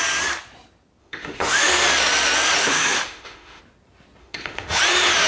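Cordless drill with a 7 mm bit boring confirmat screw holes through a steel drilling template into 18 mm chipboard: the end of one hole, a whole hole of about a second and a half, then the next hole starting near the end. The motor gives a steady high whine that dips slightly in pitch, with short clicks in the pauses between holes.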